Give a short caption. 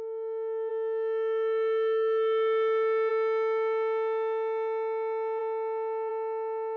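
Alto saxophone playing one long note at a steady pitch.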